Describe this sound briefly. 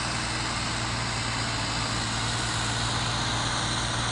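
Kirovets K-700-series tractor's turbocharged diesel engine running hard under full load while dragging a weight-transfer pulling sled. It is loud and steady, with a high whine that slowly drops in pitch through the pull.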